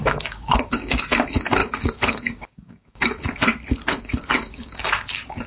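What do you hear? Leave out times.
Close-miked chewing of soft cream-filled bread: wet mouth smacks and squishes, with the soft tearing and biting of the bread.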